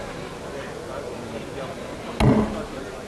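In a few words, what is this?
dartboard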